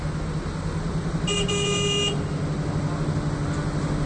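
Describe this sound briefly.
Vehicle engines in slow stop-and-go traffic, pulling forward with rising and falling engine pitch.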